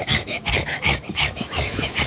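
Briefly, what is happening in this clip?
Dogs playing, making a quick, irregular run of short, high-pitched vocal sounds mixed with sharp clicks.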